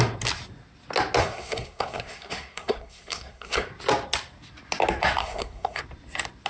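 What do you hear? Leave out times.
Precision screwdriver loosening the captive bottom-cover screws of a Lenovo ThinkPad T16 Gen 2 laptop: irregular light clicks and ticks of the bit on the screws and the case, with the tool and laptop being handled between screws.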